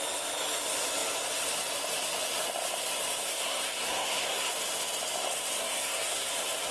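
Makita sliding mitre saw running and cutting through a thick block of oak, a loud, steady whine with a cutting hiss. Near the end the motor is switched off and its pitch falls as the blade spins down.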